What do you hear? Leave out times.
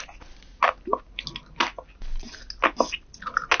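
Close-miked chewing of flying fish roe and sea grapes.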